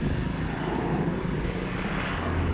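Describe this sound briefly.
Road traffic heard from a moving electric scooter: a low rumble of wind on the microphone.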